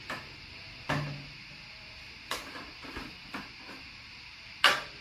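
Plastic clicks and knocks as the clear bottle and cap of a Moulinex portable blender are handled and fitted together. There are about six short sharp ones, and the loudest comes near the end.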